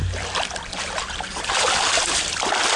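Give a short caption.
Lake water splashing and streaming off a landing net as it is hauled out of the shallows with a fish in it, with wading steps in the water.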